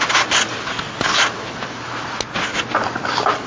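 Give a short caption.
Handling noise from a hand-held camera: irregular scraping and rubbing with scattered sharp clicks.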